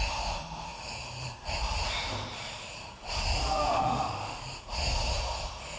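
A man breathing heavily in long, noisy breaths, about four of them, with a groan that falls in pitch about three and a half seconds in.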